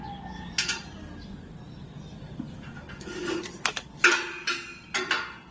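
Light metallic clicks and knocks from a steel tube being handled and measured on a tiled floor, one about half a second in and a quick run of them in the second half.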